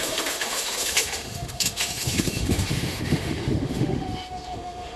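Level crossing barrier with a hanging lattice skirt lowering, a steady tone sounding as it comes down and fading near the end, with a few sharp clacks about a second or two in.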